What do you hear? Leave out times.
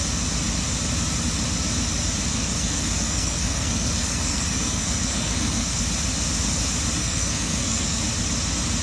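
GE B23-7 diesel-electric locomotive's 12-cylinder engine running as the locomotive rolls slowly past.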